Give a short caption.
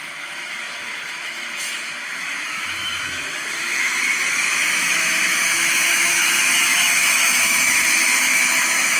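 A city bus driving past in street traffic.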